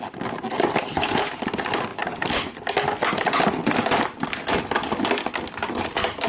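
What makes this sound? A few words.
plastic packaging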